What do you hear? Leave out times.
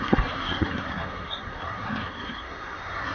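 Royal Enfield Himalayan BS6's 411 cc single-cylinder engine running while the motorcycle is ridden along a city road, mixed with steady wind and road noise.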